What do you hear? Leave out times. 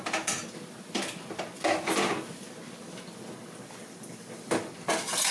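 Scattered knocks and clinks of kitchen utensils and dishes, about seven separate strikes at uneven gaps.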